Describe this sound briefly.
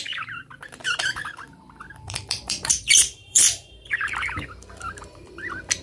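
Budgerigar chattering and warbling at its reflection in a small toy mirror.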